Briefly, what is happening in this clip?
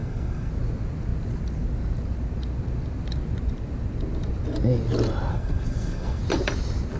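Steady low wind rumble on the microphone, with scattered knocks and handling bumps as a caught tautog on a rope stringer is handled on a wooden dock.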